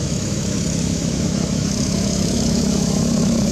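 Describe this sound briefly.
Steady, loud, low drone of a running motor-vehicle engine, swelling a little in loudness at times.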